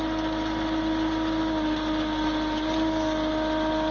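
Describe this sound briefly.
MultiOne compact loader running steadily while driving a hydraulic finger bar hedge cutter.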